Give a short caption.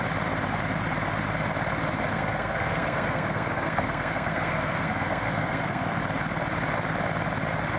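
Eurocopter EC145 twin-turbine helicopter running on the ground with its main and tail rotors turning, a loud, steady rotor and turbine noise.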